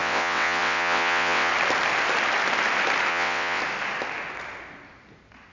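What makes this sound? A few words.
applause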